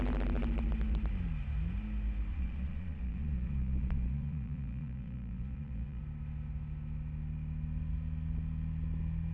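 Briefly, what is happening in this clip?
Honda VTR1000 SP1's 1000 cc V-twin engine under way on track, heard from an onboard camera with wind noise over it. The engine pitch holds fairly steady.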